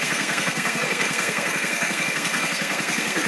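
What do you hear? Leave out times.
An engine idling steadily with an even, rapid putter.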